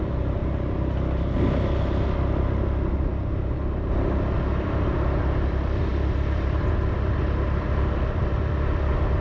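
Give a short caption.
Steady low rumble of a moving vehicle's engine and wind on the microphone, with other vehicles passing by briefly a few times.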